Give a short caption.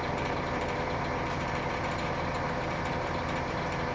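Inside an Orion VII hybrid-electric city bus creeping in traffic.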